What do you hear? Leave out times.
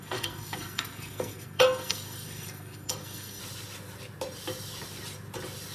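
Wooden spoon stirring and scraping toasting breadcrumbs and sugar in lard around a stainless steel pot, with irregular knocks and scrapes against the metal.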